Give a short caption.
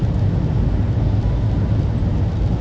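Steady low rumble of a Taiwan High Speed Rail 700T train running, heard from inside the passenger cabin.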